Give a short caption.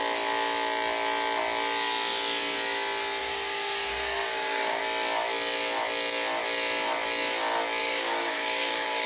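Electric dog grooming clippers running with a steady buzzing hum, the blade crackling as it cuts through a heavily matted coat.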